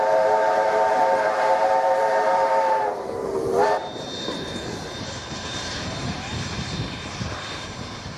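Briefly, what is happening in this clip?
NZR A class 4-6-2 steam locomotive A428 and its train. First comes running noise from the carriages.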